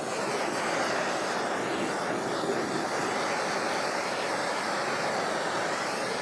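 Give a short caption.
Handheld blowtorch burning with a loud, steady rushing hiss as its flame chars the barbecue sauce on a rack of smoked spare ribs.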